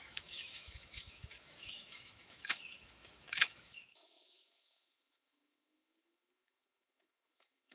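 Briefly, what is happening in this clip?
Bypass hand pruners snapping shut on oregano stems.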